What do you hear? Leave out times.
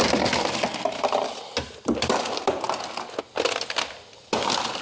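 Ice clattering and cracking as it is knocked out of homemade ice-maker containers and dumped into a bucket. It comes in three long runs.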